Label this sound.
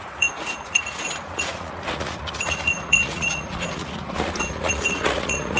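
bell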